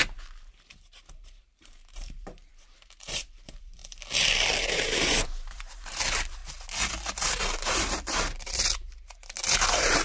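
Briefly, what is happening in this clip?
Velcro hook-and-loop circle patches being peeled off a board one after another.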